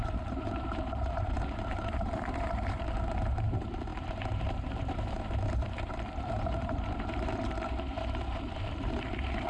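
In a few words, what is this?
motor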